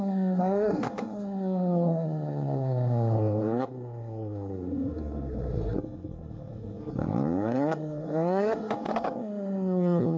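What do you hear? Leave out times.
Vauxhall Astra VXR's turbocharged 2.0-litre four-cylinder engine revved over and over through a Piper aftermarket exhaust, heard right at the tailpipe. Each rev climbs quickly and falls back in a long drawn-out descent, about a dozen times, with a short sharp burst of noise at the top of several revs.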